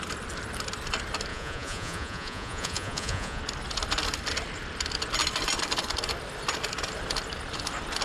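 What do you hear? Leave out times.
Bicycle being ridden: steady tyre and riding noise with low wind rumble, and many scattered clicks and rattles from the bike.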